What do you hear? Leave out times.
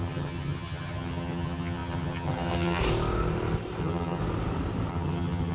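Street traffic: vehicle engines running steadily.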